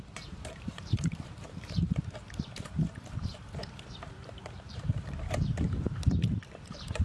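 Raw eggs being mixed by hand in a stainless steel bowl: wet squelching and small clicks against the metal, over a low rumble.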